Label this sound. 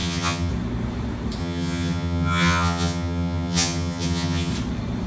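handling noise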